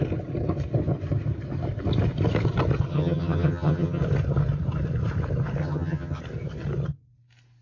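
Pit Shot directional drill's boring head turning and pushing through soil and rock just behind the wall of the exit pit: loud grinding and scraping with many small cracks. It stops suddenly about seven seconds in, leaving a faint low steady hum.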